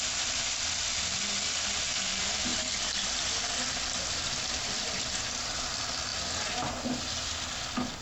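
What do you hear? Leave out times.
Onion-tomato masala sizzling faintly in a pan, the sizzle slowly dying down as water is poured in and stirred with a wooden spatula.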